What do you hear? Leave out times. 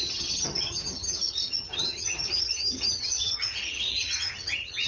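Canaries chirping and singing: many short high chirps.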